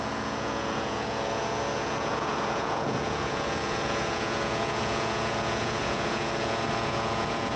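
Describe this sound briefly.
Tandem paramotor's engine and caged propeller running steadily in flight, heard from the harness seat right in front of it. The note holds even.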